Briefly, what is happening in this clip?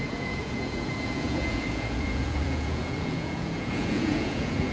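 Town street ambience.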